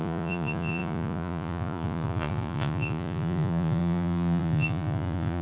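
Steady motor hum with a low held pitch that drops a step about halfway through. Three short high beeps sound about half a second in, and one more near the end.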